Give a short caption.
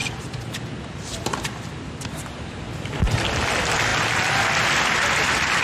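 Tennis rally on a hard court.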